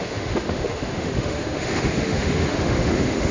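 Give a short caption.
Heavy cyclone swell breaking and washing over rocks on the shore.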